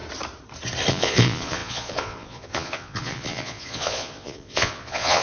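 Rustling and handling of a cardboard children's game and its pieces, in short, uneven bouts.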